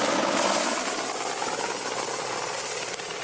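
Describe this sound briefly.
Helicopter flying low overhead.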